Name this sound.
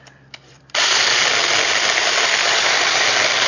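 chainsaw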